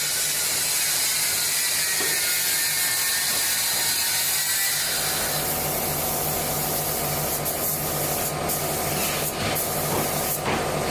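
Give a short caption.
Woodworking workshop noise: a machine hums steadily, with scattered sharp knocks and clicks.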